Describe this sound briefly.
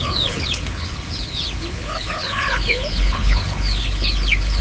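Chickens clucking and calling, over a steady run of short, high, falling chirps.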